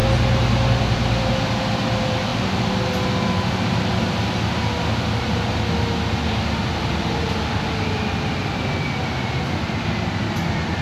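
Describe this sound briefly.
Solaris Urbino 12 IV city bus heard from inside while driving: engine hum, drivetrain whine and tyre hiss on a wet road.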